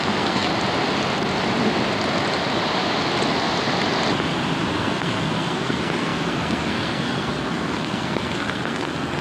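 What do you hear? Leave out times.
Steady hiss and roar of wind and rough surf in stormy weather, with no single wave break standing out.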